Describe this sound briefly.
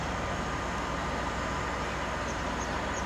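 Diesel shunting locomotive's engine running steadily, a constant low hum.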